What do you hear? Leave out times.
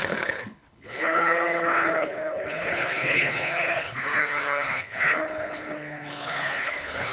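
Ewes and lambs bleating in a barn pen, many overlapping calls one after another, each with a wavering quaver, broken only by a few short lulls.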